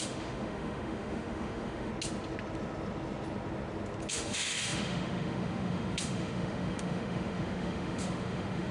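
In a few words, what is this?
diesel locomotive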